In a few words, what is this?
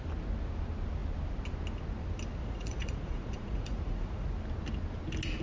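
toy gear mechanism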